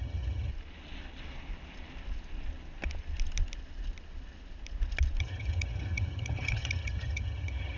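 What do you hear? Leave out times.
Mountain bike riding fast down a loose, rocky dirt trail: wind rumbling on the camera microphone and tyres hissing over gravel, with sharp clicks and knocks as the bike rattles over bumps.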